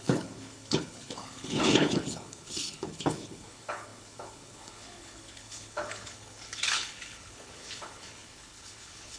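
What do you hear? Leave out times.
Scattered metal clinks, knocks and scrapes as a valve and tools are handled on a Volkswagen cylinder head during valve lapping, with cloth rubbing as the valve and seat are wiped clear of lapping paste.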